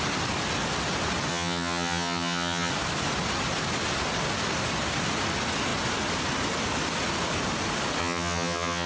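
Flash-flood torrent of muddy water rushing down a street: a loud, steady rushing noise.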